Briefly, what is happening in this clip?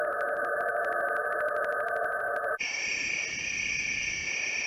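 Night-time tropical forest insect chorus picked up by a camera trap's microphone.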